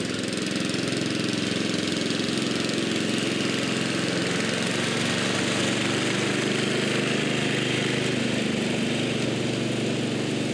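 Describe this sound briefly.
1983 Bolens G11 LT lawn tractor's 11 hp Briggs & Stratton engine, with raised compression and a different cam, running steadily under load while its mower deck cuts tall grass.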